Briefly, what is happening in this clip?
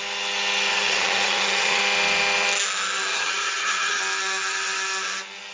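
Handheld rotary tool running with a steady motor tone, its bit cutting into wood.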